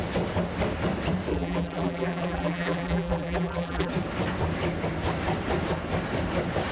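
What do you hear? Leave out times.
Coal train's hopper wagons rolling past, wheels clattering over rail joints in a steady, even rhythm under a constant low rumble.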